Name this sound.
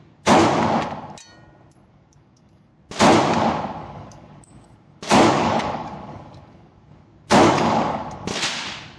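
pistol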